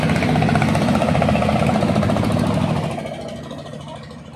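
A motor vehicle engine running loud and close, with a steady chugging hum. About three seconds in it begins to fade and dies away over the last two seconds.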